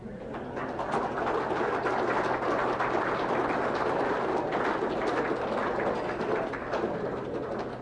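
Audience applauding, building up quickly after the start and tapering off toward the end.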